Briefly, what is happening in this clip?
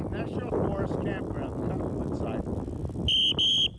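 Wind buffeting the microphone of a bicycle-mounted camera during a fast downhill ride, a loud, steady rush.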